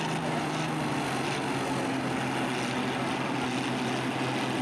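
Engines of John Deere combines running hard as the machines push against each other: a steady engine drone with a low hum, no crashes.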